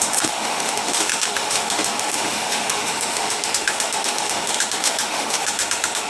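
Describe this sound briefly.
Two metal spoons mashing boiled potatoes in a nonstick frying pan.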